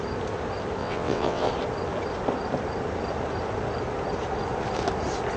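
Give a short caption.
Honeybees humming from an open wooden hive with its top bars exposed, a steady buzz of many bees.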